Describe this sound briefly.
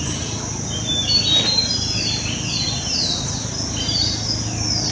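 Forest ambience: a steady high-pitched insect drone under repeated clusters of short, falling bird chirps. Light rustling and crackling in the leaf litter and twigs as the snare is worked by hand.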